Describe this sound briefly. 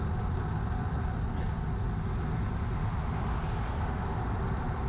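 Steady low wind rumble on a bicycle-mounted GoPro's microphone while riding.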